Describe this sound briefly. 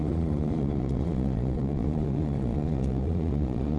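Airbus A319's jet engines at takeoff thrust heard from inside the cabin over the wing.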